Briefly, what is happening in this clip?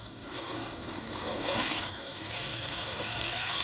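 The brushless electric motor and geared drivetrain of a GSpeed-chassis RC rock crawler whining as it crawls over rocks.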